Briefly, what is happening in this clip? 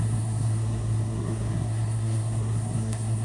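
Steady low mechanical hum.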